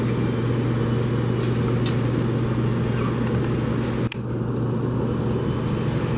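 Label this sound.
hum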